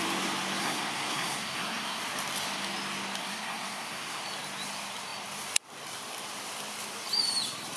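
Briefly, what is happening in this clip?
Forest ambience: a steady hiss of outdoor background noise with a low hum underneath.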